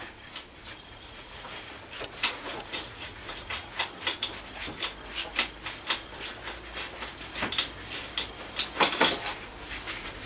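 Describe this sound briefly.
Small metal clicks and clinks in irregular quick runs as hand tools and parts are worked on a scooter's four-stroke cylinder head.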